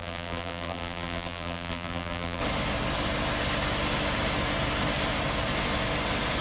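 Truck-mounted hydraulic crane's engine running steadily, powering the crane while it lowers a sailboat in a lifting frame, with a steady hiss over it.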